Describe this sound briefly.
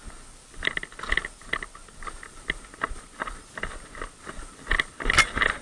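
Footsteps of a person running over dry leaf litter, picked up by a head-worn camera.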